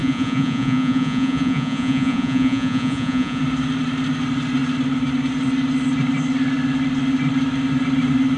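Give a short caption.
Tractor diesel engine running steadily as it pulls a forage harvester.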